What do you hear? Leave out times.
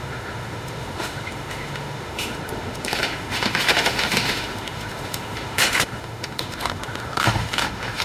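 Mud crabs being cleaned by hand in a stainless steel bowl of water: intermittent splashing and sloshing, with a few sharp knocks of shell against the bowl.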